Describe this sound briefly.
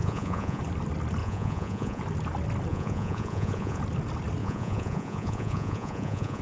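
Small tiered faux-wood stump fountain with water trickling and splashing steadily down its ledges into the basin.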